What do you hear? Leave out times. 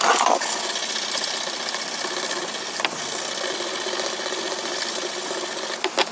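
Short scratchy bursts of hand-sanding a small poplar lure part with folded sandpaper, mixed with scattered light clicks and knocks of tools and parts handled on the bench.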